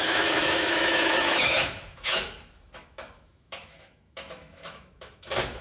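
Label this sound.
drill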